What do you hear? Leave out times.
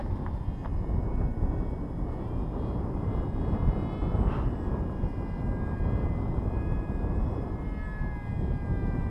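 Electric pusher motor and propeller of a Wing Wing Z-84 foam flying wing whining in flight: a set of thin, steady high tones that shift slightly in pitch as the throttle changes.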